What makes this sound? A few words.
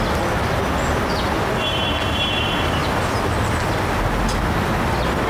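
bird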